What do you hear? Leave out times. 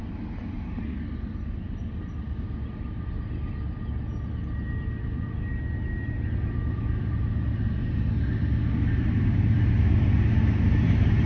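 Norfolk Southern coal train approaching and passing.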